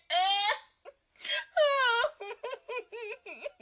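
A high-pitched voice giving two long cries that fall in pitch, then a quick run of short, broken pitched syllables.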